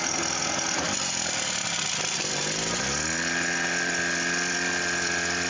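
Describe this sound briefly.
Outboard motor running and being revved, its pitch swooping up and down.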